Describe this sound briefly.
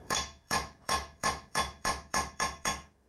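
Hammer tapping a screw extractor into a broken stud in a vice jaw.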